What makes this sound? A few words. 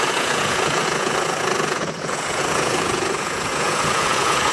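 reciprocating saw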